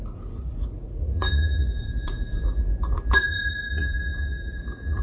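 A small hard metal object tapped twice, each tap ringing out with a clear metallic tone. The second tap, a couple of seconds later, is louder and rings on for about two seconds, with a few light handling clicks between them.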